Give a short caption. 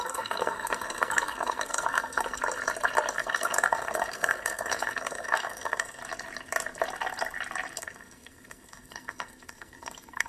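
Brewed tea running in a thin stream from a Ninja CP307 Hot and Cold Brewed System into a ceramic mug.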